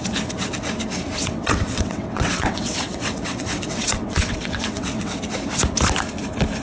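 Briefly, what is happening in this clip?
A deck of tarot cards being shuffled by hand: cards slapping and sliding against each other in quick, irregular clicks, with short pauses.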